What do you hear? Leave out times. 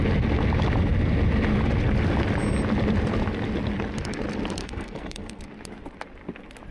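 Bike tyres rolling fast over dirt and gravel, with a steady crunching rumble and wind buffeting the handlebar-mounted microphone.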